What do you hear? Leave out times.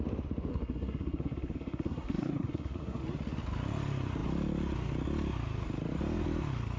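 Enduro motorcycle engine running under load on an off-road course, its pitch rising and falling again and again with the throttle and gear changes.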